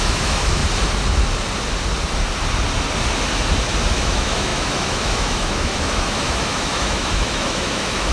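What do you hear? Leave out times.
Ocean surf breaking and washing up the beach in a continuous hiss, with wind buffeting the microphone in a flickering low rumble.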